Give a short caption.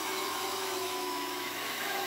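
Electric meat grinder motor running steadily under load as it forces stiff cookie dough through the plate, a continuous whir whose pitch wavers slightly.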